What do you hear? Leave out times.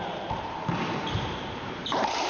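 Racquetball play in an enclosed court: the hard rubber ball cracking off racquets, walls and floor.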